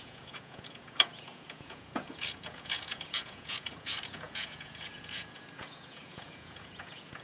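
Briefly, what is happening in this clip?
A 3/8-inch-drive ratchet with socket and extension clicking in short spells as a starter-motor mounting bolt on a Briggs & Stratton single-cylinder engine is worked loose.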